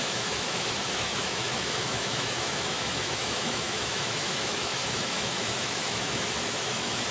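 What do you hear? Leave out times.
Waterfall pouring into a shallow pool: a steady rush of falling water.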